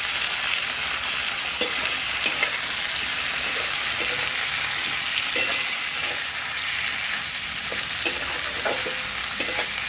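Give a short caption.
Mixed vegetables sizzling in hot mustard oil in a kadai as a metal spatula stirs freshly added mustard paste through them, with scattered scrapes and knocks of the spatula against the pan.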